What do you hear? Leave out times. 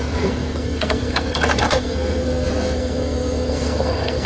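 Keystrokes on a PC keyboard typing DOS commands: scattered single clicks.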